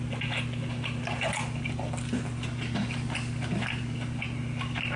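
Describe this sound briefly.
Close-miked chewing and mouth sounds of a person eating a buttery seafood boil: many quick, irregular wet smacks and clicks.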